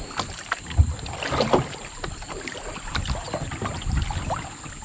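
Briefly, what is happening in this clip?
Kayak paddling on a calm river: paddle blades splashing and dripping.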